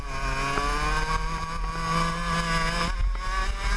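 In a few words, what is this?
kart engine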